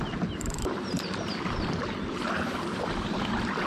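Small waves lapping against the hull of a small boat, with a few light clicks and knocks and some faint short high chirps.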